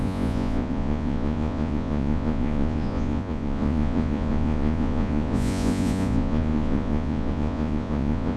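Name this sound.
electric motor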